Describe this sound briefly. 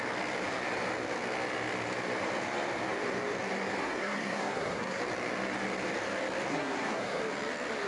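Car and motorcycle engines running hard and steadily as they circle the vertical wooden wall of a well-of-death drum. The sound is loud and continuous, several engines overlapping.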